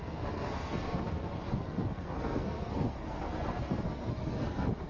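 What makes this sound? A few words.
cane loader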